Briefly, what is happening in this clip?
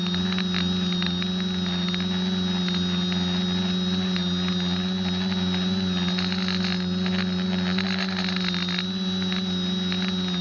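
X550AIOP quadcopter's electric motors and propellers buzzing steadily in flight, heard from the camera mounted on the craft, with a high steady whine above the hum.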